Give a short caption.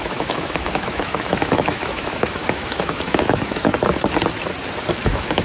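Heavy rain, with large drops tapping sharply and irregularly on a surface close by.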